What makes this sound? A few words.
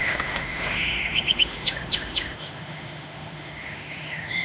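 sizzling butter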